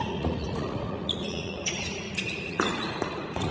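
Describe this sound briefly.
Badminton rally: several sharp racket hits on the shuttlecock, with athletic shoes squeaking briefly on the court floor between them.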